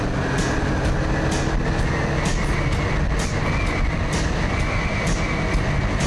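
Honda CB650R motorcycle under way at a steady speed: loud, steady wind and road rumble over the engine, with a light tick about once a second.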